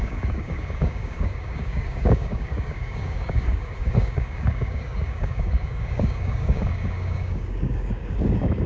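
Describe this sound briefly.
Wind gusting against the microphone: an uneven low rumble with a few soft knocks.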